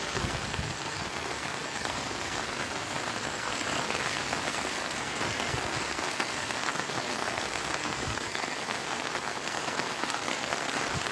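Steady rain falling on a flat concrete rooftop, an even hiss of drops.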